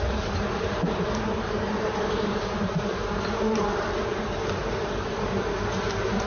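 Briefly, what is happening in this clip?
Honey bees buzzing steadily around an open hive, with a few light knocks of wooden frames and a hive tool.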